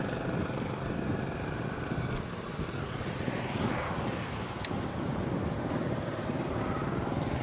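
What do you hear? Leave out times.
Vehicle engine running steadily while travelling, over a rough rumble of wind on the microphone.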